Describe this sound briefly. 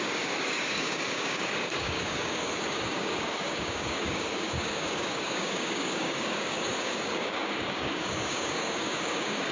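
A steady, even hiss of background noise with no speech, broken only by a few short, faint low knocks.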